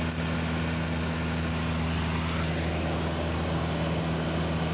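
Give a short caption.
Light aircraft's engine and propeller running steadily in flight, a constant low drone heard inside the cabin.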